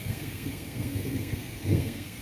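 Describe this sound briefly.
Severe thunderstorm: steady heavy rain and wind.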